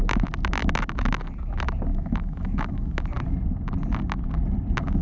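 Wind buffeting the microphone of a bike-mounted camera, a steady low rumble, with frequent irregular clicks and rattles from the ride.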